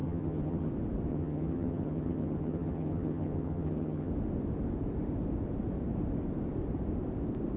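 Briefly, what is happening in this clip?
Steady, deep rushing noise with no tone or rhythm, a calming background noise track.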